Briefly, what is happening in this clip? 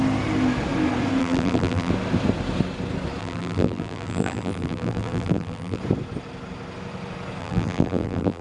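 A large diesel vehicle's engine running close by with a steady drone, slowly getting louder.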